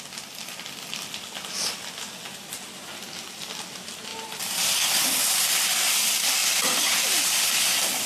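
Okra stir-fry sizzling softly in a stainless steel kadai. About four and a half seconds in, a steel ladle starts stirring it, and the sizzle and scraping get louder, with a sharp clink of the ladle against the pan near the end.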